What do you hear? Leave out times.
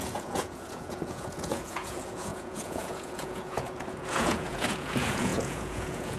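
Cardboard carton and plastic packaging rustling and scraping, with scattered knocks, as a heavy lead-acid tubular battery is pulled out of its box.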